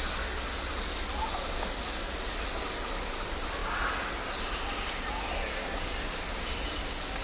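Steady outdoor nature ambience: an even background hiss with faint, scattered high bird chirps.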